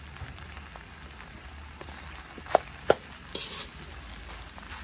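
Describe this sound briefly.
A slotted metal spatula scraping and clinking against an aluminium wok while stir-frying rice: several sharp clinks and a handful of short scraping swishes over a steady frying sizzle.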